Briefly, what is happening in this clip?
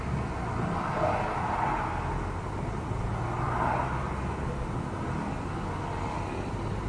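Cabin road and engine noise of a car driving, as picked up by the dash cam's built-in microphone: a steady low rumble.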